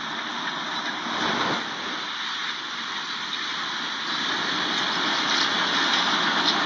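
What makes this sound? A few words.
tractor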